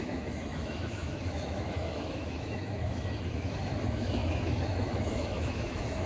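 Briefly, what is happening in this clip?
Double-stack intermodal well cars of a freight train rolling past: a steady rumble of steel wheels on the rails, with occasional clacks.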